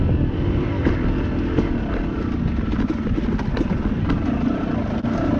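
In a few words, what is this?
dirt bike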